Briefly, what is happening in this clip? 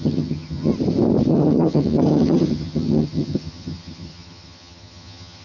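Wind buffeting the microphone.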